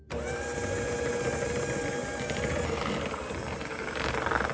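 Electric hand mixer running steadily with a steady whine, its twin beaters whipping mashed potatoes, butter and sour cream. It starts after a brief gap at the very beginning.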